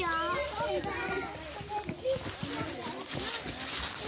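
Young children's voices outdoors: a loud, high-pitched child's call right at the start, then quieter scattered chatter of children at play.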